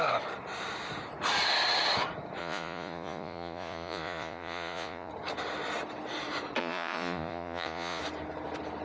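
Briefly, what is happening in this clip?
Steel bar scraping and prying packed mud and dirt off a steel trailer deck and skid, in many irregular rasping strokes.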